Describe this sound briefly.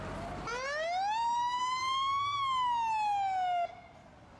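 Fire engine sirens wailing as the trucks pass one after another.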